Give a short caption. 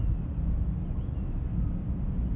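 Steady low outdoor rumble.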